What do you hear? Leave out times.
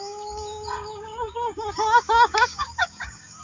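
A girl's voice.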